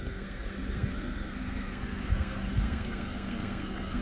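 Night insects chirping high and evenly, about three chirps a second, over a steady high trill. Beneath them runs a steady low hum and rumble, the loudest sound here.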